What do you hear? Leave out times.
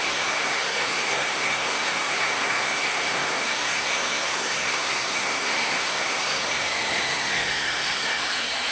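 A twin-engine jet airliner's engines running during a ground engine run-up: a loud, steady rush with a high whine.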